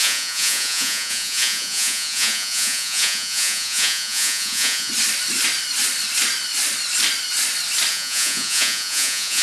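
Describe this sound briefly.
Hobby servos of a 3D-printed humanoid robot working as it walks in short, flat-footed steps.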